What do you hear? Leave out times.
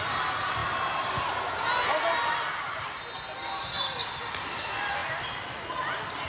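Indoor volleyball play in a large, echoing hall: a steady din of many voices, with thuds of the ball being passed and hit, and sneaker squeaks on the sport court scattered through.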